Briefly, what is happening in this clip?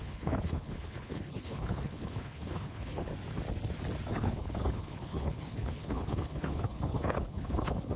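Wind buffeting the microphone over the steady drone of a ski boat's engine and the rush of its wake, from on board a boat under way.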